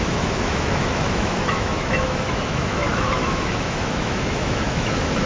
woudsend: parking - the city, the country & me: wind blown birch trees
stormy day (force 7-8), birch trees swaying in the wind
the city, the country & me: june 13, 2013
Indijk, The Netherlands, 13 June 2013, ~14:00